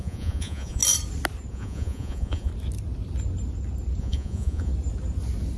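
Scattered light clinks of a spoon against picnic dishes, the loudest about half a second in, over a steady low rumble.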